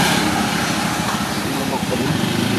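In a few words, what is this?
vehicle engine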